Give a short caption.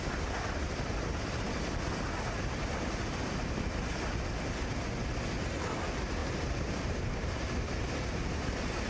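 Steady rush of wind and road noise from a Honda VTR250 motorcycle cruising at about 100 km/h on the expressway. The V-twin engine runs under the wind on the microphone, with no change in pitch.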